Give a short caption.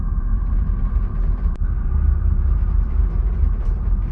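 Steady low rumble and hum of a large ferry's engines and machinery while under way, heard inside a passenger cabin.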